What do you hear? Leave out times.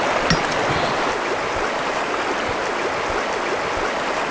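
Small mountain river rushing steadily over stones.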